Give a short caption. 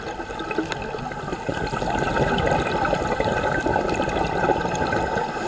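Underwater gurgling of a scuba diver's exhaled bubbles from the regulator, irregular and crackly.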